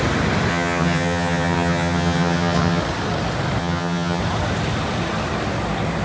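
Steady low hum of a motor vehicle running on a road, over even outdoor background noise.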